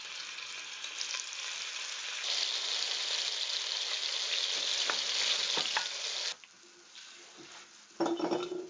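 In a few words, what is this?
frying oil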